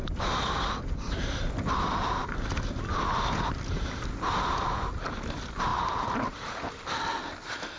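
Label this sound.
breathing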